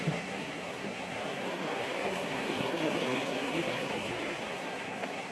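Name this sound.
ocean waves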